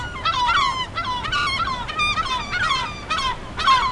Soundscapes > Nature
BIRDSea Angry kelp gulls flying around their nests, wind and waves on Omaui Island, New Zealand
Recorded 08:37 04/01/26 Though I am placed on the rocky shore, the kelp gulls do not seem happy about my visit, since they have several nests on the central vegetation of the island. They fly above and caw, while some land on nearby rocks to keep an eye on me. Meanwhile the wind blows, resulting in moderate waves. Zoom H5 recorder, track length cut otherwise unedited.
Angry, Waves, Sea, Rocky, Field-Recording, Kelp, Laughing, Windy, Island, Morning, Zealand